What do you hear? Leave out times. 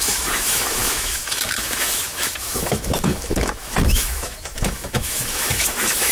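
Fabric rustling, clicks and soft bumps of people shifting about inside a car.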